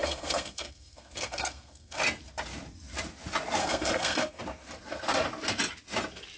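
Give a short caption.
Household items being handled and moved about.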